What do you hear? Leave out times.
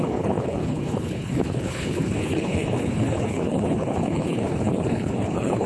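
Steady rush of wind buffeting the microphone while riding a motorbike, with the bike's running mixed into the noise.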